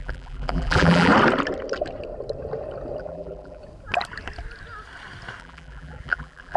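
Swimming-pool water splashing over a camera held at the surface, a loud splash about half a second in as it dips under, then sharp little water clicks and splashes as it bobs back up.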